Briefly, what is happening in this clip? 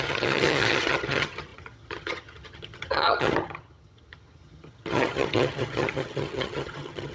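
A paper microwave popcorn bag being torn open and rustled.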